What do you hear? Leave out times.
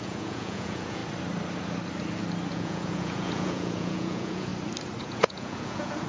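Outdoor insect drone.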